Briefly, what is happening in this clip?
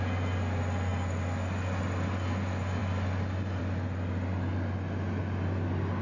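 Ploeger MKC-4TR self-propelled spinach harvester running steadily as it cuts, a loud, constant diesel engine drone.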